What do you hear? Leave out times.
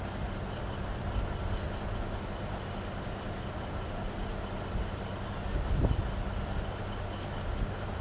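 Heavy diesel engines running steadily while a Cat log loader swings a log over a logging truck.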